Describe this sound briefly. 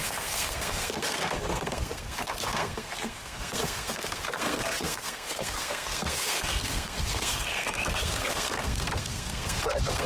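Steady crackling hiss of slush ice floes drifting on a river, with scattered knocks and crunches from a sea kayak and its gear being handled on icy shore rocks.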